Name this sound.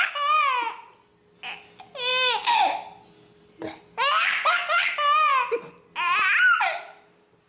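baby laughter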